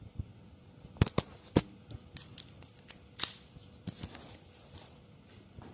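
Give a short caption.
Scattered small sharp clicks and taps of a metal car-door lock cylinder and its key being handled and fitted into the plastic lock housing.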